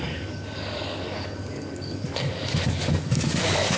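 Spray bottle misting water over the leaves of a stick insect enclosure: a soft hiss for about the first two seconds, then a few soft knocks and rustles of handling near the end.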